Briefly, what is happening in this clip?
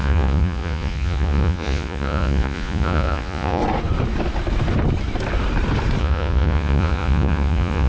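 Mountain bike riding fast down a dirt trail: constant wind buffeting the microphone over the tyres rumbling on the dirt, with the bike rattling and knocking over bumps.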